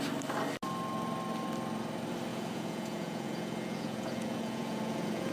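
Docklands Light Railway train at the platform, its electrical equipment giving a steady hum of several low tones, with a brief break in the sound about half a second in.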